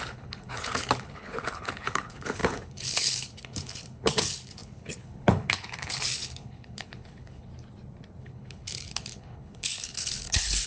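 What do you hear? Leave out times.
Tokyo Marui AutoMag III airsoft pistol being handled and worked: an irregular run of sharp clicks, clacks and short sliding scrapes as the slide and parts are moved.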